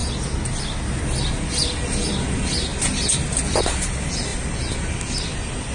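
Small birds chirping faintly in the background, with many short, high chirps a few times a second. There is a single soft click about three seconds in.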